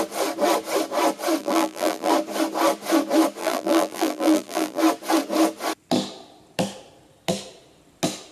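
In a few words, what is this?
hand saw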